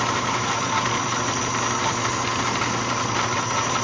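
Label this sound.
metal lathe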